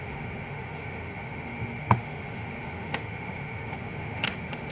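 A few small sharp clicks, the loudest about two seconds in, from a metal pry blade and a plastic spudger working on an opened Huawei Y9 Prime smartphone. Under them is a steady hiss with a faint high whine.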